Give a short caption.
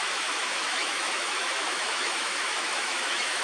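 Steady rush of flowing water, an even unbroken hiss with no rise or fall.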